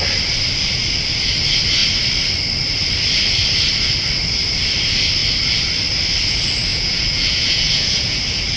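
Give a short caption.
Steady, high-pitched chorus of crickets and other night insects, unbroken throughout.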